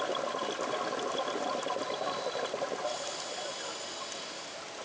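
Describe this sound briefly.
Scuba diver breathing through a regulator underwater.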